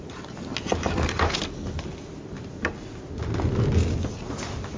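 Small objects being handled and moved about on a workbench while rummaging for a dropped part: a few sharp clicks and knocks about a second in, another click near three seconds, then a soft rustle.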